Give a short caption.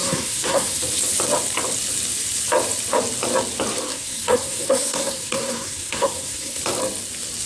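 Shallots, garlic, ginger and chili frying in melted butter in a nonstick pan, sizzling steadily. A wooden spatula stirs them, knocking and scraping against the pan many times.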